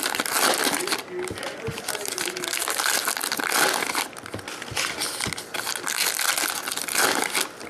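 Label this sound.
card pack wrapper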